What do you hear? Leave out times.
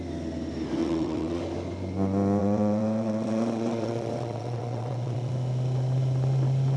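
Kawasaki Ninja sportbike engine heard from the rider's position, with wind rush. The engine's pitch drops as the bike slows, runs low for a stretch.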